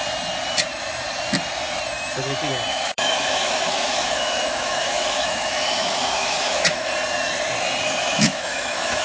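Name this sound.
hand mixer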